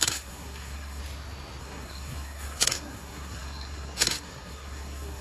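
Three camera shutter clicks, spaced a second or more apart, over a steady low hum.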